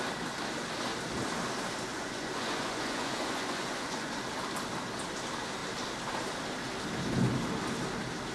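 Rain falling in a severe thunderstorm, a steady even hiss, with a brief low rumble of thunder about seven and a half seconds in.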